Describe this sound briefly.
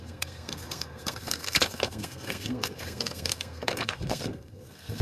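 A strip of paper rustling and crinkling as it is worked between a PVC window sash and its frame, with clicks and knocks of the sash and its fittings.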